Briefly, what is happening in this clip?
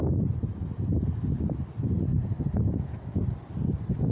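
Wind buffeting a phone microphone in gusts throughout.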